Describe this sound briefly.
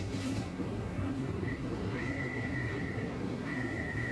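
Taipei Metro door-closing warning buzzer.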